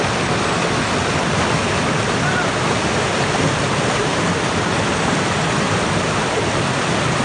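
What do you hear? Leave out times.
A rocky stream's rapids and small cascades rushing over and between boulders.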